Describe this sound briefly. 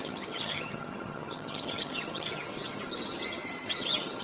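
A chorus of small birds chirping, many short overlapping calls, over a steady background hiss with a faint steady high tone beneath.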